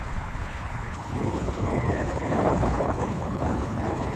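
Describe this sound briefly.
Steady low outdoor rumble.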